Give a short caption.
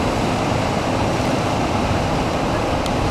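Fire engine's diesel engine running at a steady idle, a constant loud rumble, with a few faint clicks over it.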